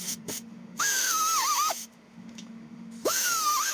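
Pneumatic cutoff tool with a small abrasive wheel cutting the steel wire of a shopping-cart basket: a high whine with air hiss, in two runs, one about a second in and one starting near the end with a rising spin-up. The whine sags in pitch as the wheel bites the wire.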